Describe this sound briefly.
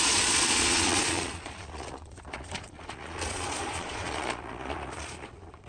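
Shelled corn poured from a bag into a plastic deer-feeder hopper.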